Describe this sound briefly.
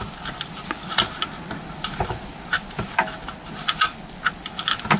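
Scattered light clicks and taps, irregular and a dozen or so in number, from hands handling metal parts and screws while a power supply unit is being screwed back together.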